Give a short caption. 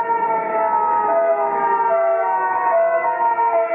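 Fire rescue truck's sirens on an emergency run: a two-tone hi-lo siren stepping back and forth between two pitches.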